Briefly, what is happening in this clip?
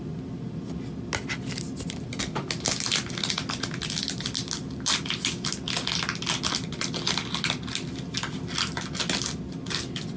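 Pokémon card pack's foil wrapper being torn open and crinkled by hand. It starts with a few scattered crackles.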